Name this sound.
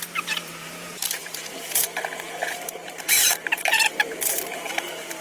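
cordless drill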